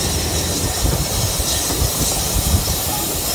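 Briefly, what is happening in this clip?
Passenger coaches rolling past on the track, their wheels clicking over the rail joints with some squeal, and steam hissing.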